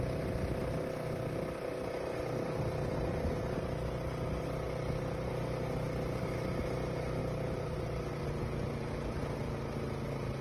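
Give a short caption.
Polaris ATV engine running under way.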